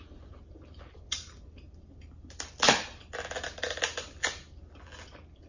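King crab leg shell being snapped apart by hand: one sharp crack about two and a half seconds in, then a run of smaller crackling snaps as the shell splits.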